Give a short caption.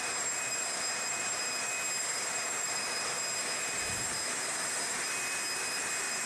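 Leaf blower running steadily, a loud rush of air with a high, constant whine, blasting sawdust off freshly chainsawed tree stumps.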